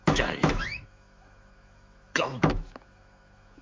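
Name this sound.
door knock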